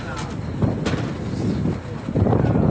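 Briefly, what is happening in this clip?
Wind noise on the microphone over rough open sea, with people's voices calling out at intervals.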